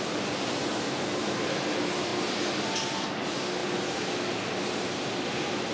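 Steady hiss with a faint steady hum underneath, even in level throughout, with no distinct handling sounds standing out.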